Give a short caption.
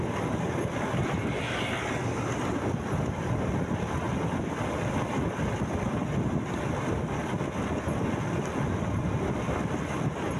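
Onboard sound of a motorcycle underway: a steady, loud rush of wind and road noise with the engine running underneath.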